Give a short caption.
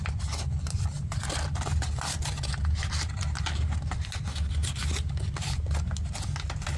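Paper being folded and pinched by hand on a many-layered origami model: irregular crinkles and crackles of the creasing paper.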